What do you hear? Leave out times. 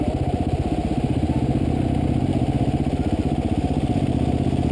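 Dual-sport motorcycle engine running at a steady low throttle with an even, unchanging beat while the bike wades through a shallow river.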